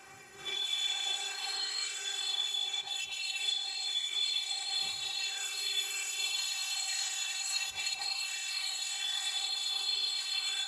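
AltMill CNC router's spindle cutting plywood: a steady whine of held tones over the hiss of the cut, starting about half a second in, with a few faint knocks.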